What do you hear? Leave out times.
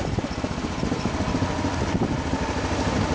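Motorcycle engine running at a steady riding pace, heard from on the bike, with uneven buffeting and road noise.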